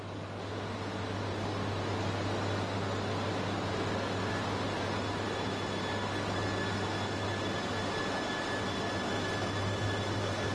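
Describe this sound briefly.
E3-series Shinkansen train set pulling out of the platform and sliding past close by: a steady rush and rumble of the moving cars.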